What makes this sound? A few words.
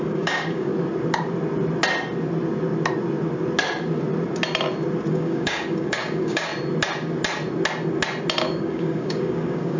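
forging hammer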